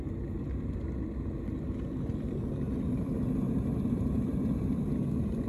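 Stainless electric kettle heating water close to the boil: a steady noise that grows a little louder partway through.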